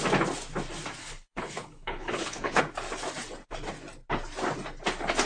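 Irregular bursts of rustling and knocking as things are handled and rummaged through, with a few brief dropouts.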